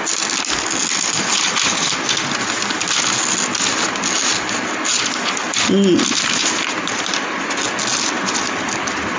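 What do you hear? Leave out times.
Scissors snipping through a glossy magazine page, with many short clicks of the blades and the paper crinkling and rustling as it is handled and turned.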